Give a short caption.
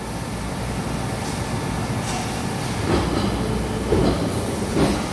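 Steady rumbling noise.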